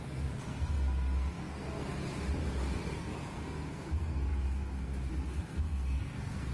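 Road traffic passing close by: a low rumble that swells and drops back several times.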